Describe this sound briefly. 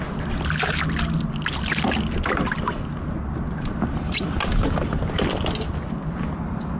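A crappie being landed from a kayak.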